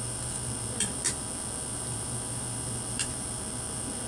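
Sounds of eating: three short, sharp clicks, two close together about a second in and a third near the end, over a steady low hum.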